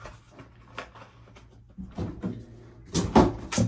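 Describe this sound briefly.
Refrigerator door opened and bottles moved about inside, a series of knocks and clunks.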